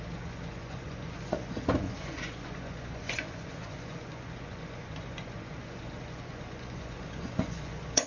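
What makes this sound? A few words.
hammer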